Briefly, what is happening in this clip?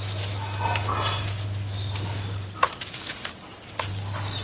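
Hands crumbling and sifting a dry mix of sand, cement and charcoal ash in a plastic tub: gritty rustling and pattering as powder and small lumps fall, with occasional sharper crunches of clods breaking.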